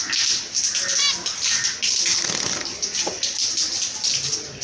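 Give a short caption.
Zebra finches calling.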